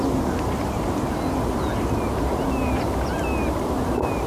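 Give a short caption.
Outdoor ambience with birds calling.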